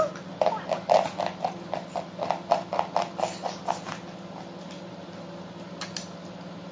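A small child huffing quick, short, voiced breaths, about five a second for some three and a half seconds, trying to cool a mouthful of rice that is too hot, then stopping.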